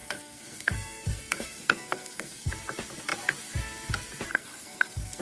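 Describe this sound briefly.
Wooden spatula stirring grated garlic and ginger in a nonstick frying pan.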